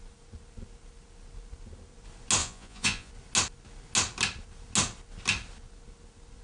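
Wall rocker light switch flicked back and forth, seven sharp clicks about half a second apart, over a faint steady hum.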